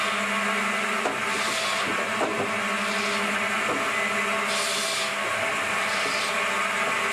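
DS-33 double-saw firewood processor running, its two 700 mm stellite-tipped circular blades cutting hand-fed branch wood into firewood pieces. A steady machine hum is broken by a hiss of cutting about every second and a half, with occasional knocks of wood.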